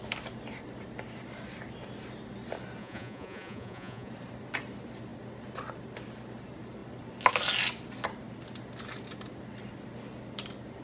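Kitchen handling sounds: scattered small clicks and knocks of a container and utensils being handled, with one short, loud rustling burst about seven and a half seconds in, like a packet being torn or shaken.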